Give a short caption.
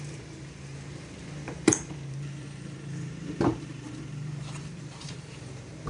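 Sharp plastic clicks of a Bosch hard tool case's red latches being snapped open and the lid lifted.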